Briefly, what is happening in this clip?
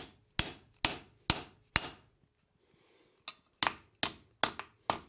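Blacksmith's hammer striking a hand punch driven into red-hot steel on an anvil bolster plate, punching a screw hole: a few light taps first.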